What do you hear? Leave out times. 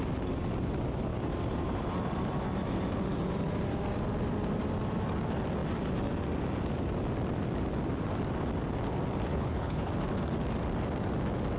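Open-wheel race car's engine running hard at racing speed, heard from the cockpit over a loud steady rush of wind and road noise, its note rising and falling as the car accelerates and slows.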